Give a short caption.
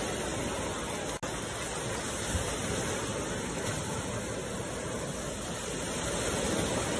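Small ocean waves breaking and washing up a sandy beach.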